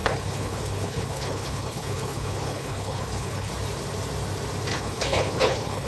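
Steady low rumble of a kitchen with a pot cooking on a gas stove, broken by a light clack just after the start as a cleaver is set down on a plastic cutting board, then three light knocks a little over five seconds in.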